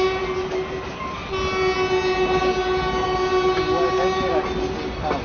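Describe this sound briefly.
Electric locomotive's air horn sounding repeated long blasts on one steady high note, heard from a coach further back along the moving train over the running noise of wheels on track.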